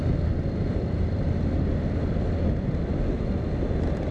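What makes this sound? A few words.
motorcycle engine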